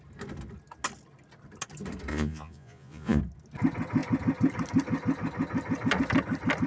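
Irregular knocks and rustling, with a low thump about two and a half seconds in. Then, from almost three and a half seconds in, an outrigger boat's engine runs with a fast, even chugging of about eight beats a second.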